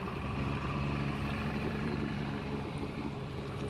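Motorboat engine running with a steady low drone as the rescue boat pushes through the water.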